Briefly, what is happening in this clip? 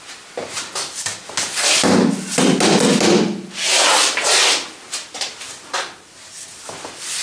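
Hand strikes on a Wing Chun wall-bag dummy, a wall-mounted board of padded wall bags with a movable dummy arm: quick runs of thuds and knocks as the arm is deflected and the pads are hit with backfists and rapid chain punches.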